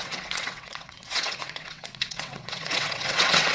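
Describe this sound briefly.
Plastic snack packaging crinkling and rustling in irregular bursts as young macaques paw at and tug on the packet.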